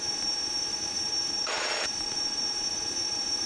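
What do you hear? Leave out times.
Pilatus PC-12's Pratt & Whitney PT6A turboprop engine and propeller running steadily, heard inside the cockpit as an even drone with a high whine.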